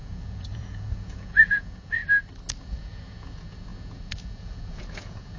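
Two short whistled notes about half a second apart, each a quick upward flick that settles on one pitch: a person whistling to call birds to food held out. A few faint sharp clicks follow.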